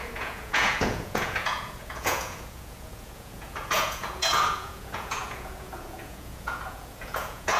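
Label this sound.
office chair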